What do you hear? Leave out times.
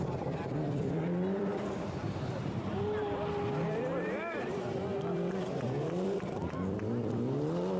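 Mitsubishi Lancer Evolution rally car's turbocharged four-cylinder engine revving hard on a loose dirt stage, its pitch repeatedly climbing and dropping as the driver accelerates, lifts and shifts.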